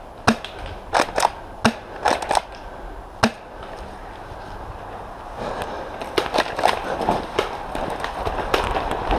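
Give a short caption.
Airsoft gunfire.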